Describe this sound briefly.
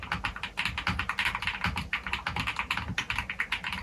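Fast typing on an Owlab Jelly Epoch gasket-mounted custom mechanical keyboard with lubed Durock POM linear switches, a polycarbonate plate and case foam: a dense stream of keystrokes.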